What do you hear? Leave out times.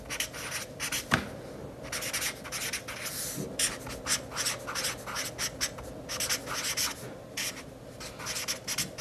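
Marker writing on chart paper.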